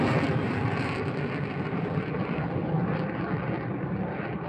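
A HAL Tejas fighter jet flying away overhead: the steady noise of its single turbofan engine slowly fades, losing its highest hiss as it goes.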